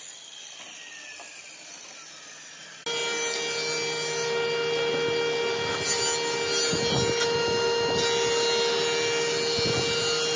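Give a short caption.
Wood being worked with a power tool.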